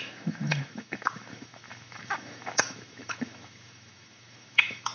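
Mouth noises of a man sucking and chewing a Warheads extreme sour hard candy: scattered wet smacks and clicks of lips and tongue, with a brief low hum from the throat about half a second in.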